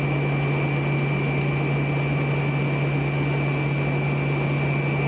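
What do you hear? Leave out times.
Cabin noise inside a Tupolev Tu-134B-3 airliner in flight: the steady drone of its rear-mounted Soloviev D-30 turbofans and the airflow around the cabin, with a strong low hum and a thin high whine held steady throughout.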